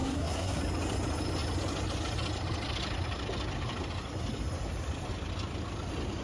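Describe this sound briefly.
Two Class 33 diesel locomotives with Sulzer eight-cylinder engines pulling a train away under power.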